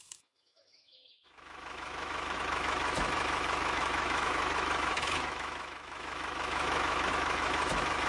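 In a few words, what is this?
toy motor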